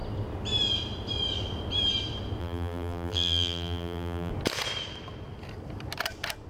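A bird gives four loud, harsh calls, each a fraction of a second long, spaced about half a second to a second apart. About four and a half seconds in comes a single sharp crack, followed a second or so later by a few quick clicks.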